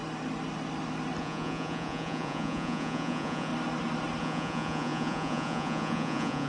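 World Dryer Model A push-button hand dryer running with a loud, steady motor hum and rush of air. About six and a half seconds in, the motor winds down and its pitch falls as the dryer shuts off. This is a faulty, overheating unit that is throwing out sparks.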